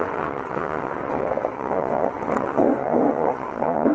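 Off-road dirt bike engine revving hard, its pitch rising and falling again and again with throttle and gear changes.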